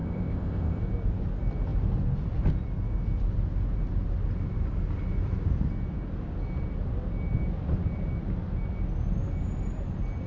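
A vehicle's reversing alarm beeps evenly, about one and a half beeps a second, over a steady low rumble.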